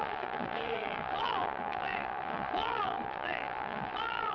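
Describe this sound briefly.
A rowing coxswain shouting repeated calls through a megaphone to drive his crew's stroke, over a steady haze of background noise.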